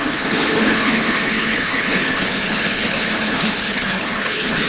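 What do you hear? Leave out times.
H0e narrow-gauge model diesel locomotive running along its track: a steady hiss of its small motor and wheels, with a faint wavering whine and an occasional tiny click.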